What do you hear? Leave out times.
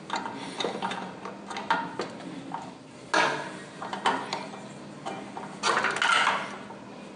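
Adjustable wrench and hands working the brass service valves of a refrigeration compressor.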